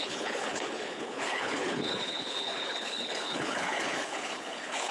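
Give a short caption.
Siemens Desiro Class 350 electric multiple unit running into a station and along the platform.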